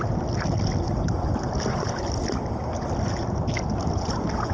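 Kayak paddle strokes through choppy water: the blades dip in and splash, with scattered drips, over a low wind rumble on the microphone.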